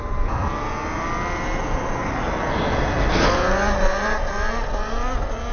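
Talaria Sting electric dirt bike's motor whining while riding at speed, over heavy wind rush and tyre noise. The whine sags slightly, then climbs in pitch from about halfway as the bike accelerates.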